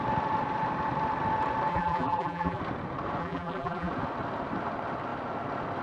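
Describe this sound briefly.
Engine and road noise of a motorized two-wheeler being ridden, heard from the rider's seat.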